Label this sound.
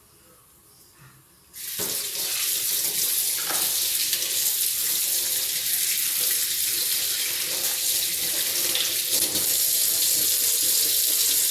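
water tap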